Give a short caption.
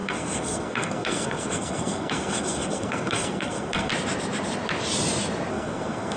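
Chalk writing on a chalkboard: a run of quick taps and short scratches as letters are written.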